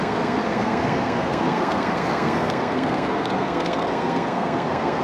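Steady outdoor noise of surf and road traffic from the seafront, with a few faint rustles of a plastic-backed pull-up diaper being handled.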